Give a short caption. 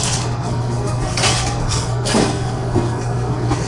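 Kitchen cookware clatter over a steady low hum.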